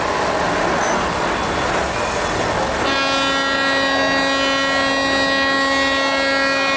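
Special-effects sound on a staged disaster set: a noisy hiss, then about three seconds in a horn starts blaring one steady held note and keeps sounding.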